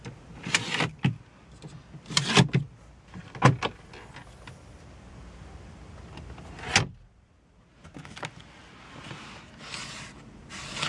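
Plastic clicks and knocks of a BMW 335i's interior trim being worked by hand: the pop-out cup holder, the glove box lid and the sun visor. Half a dozen separate sharp clicks, the loudest near the end as the visor is flipped.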